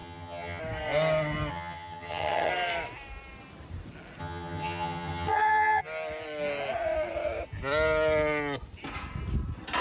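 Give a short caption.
A flock of Zwartbles sheep bleating again and again.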